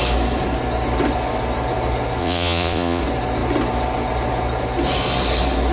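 Harbor Freight 8-inch benchtop drill press running with a steady hum and faint whine while a 6 mm brad point bit bores a series of holes in a narrow board. Each hole is a short rasp lasting about half a second, three in all, roughly two and a half seconds apart.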